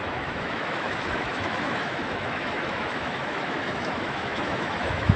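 Heavy rain pouring down in strong wind, a steady even rush of falling water. A brief low thump about four and a half seconds in.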